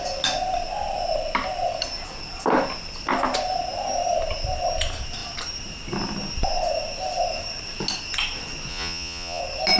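Chopsticks and ceramic plate and bowl clinking and knocking as the dishes are put down and gathered from the table, about eight knocks with the loudest about two and a half seconds in. A dove coos repeatedly in the background.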